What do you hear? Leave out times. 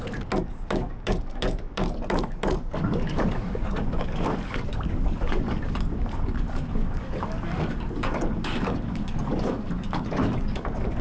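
Wind and water noise around the boat.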